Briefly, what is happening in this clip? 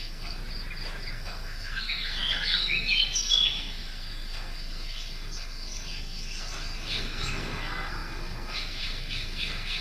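Morning outdoor ambience: scattered bird chirps and calls over a steady background hiss, with a steady high insect trill.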